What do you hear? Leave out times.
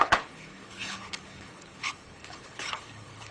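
A metal spoon scraping and clinking irregularly against a bowl as it stirs glutinous rice flour and rice flour with water into a paste.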